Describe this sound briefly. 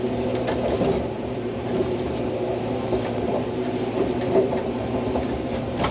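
Hydraulic excavator's diesel engine running steadily, with scattered knocks and scrapes from the bucket digging in stony ground.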